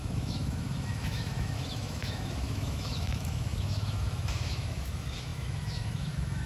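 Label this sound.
plastic bag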